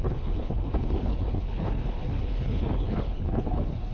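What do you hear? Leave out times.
Nissan 300ZX driving: steady engine and road rumble with irregular bumps, and wind buffeting the microphone.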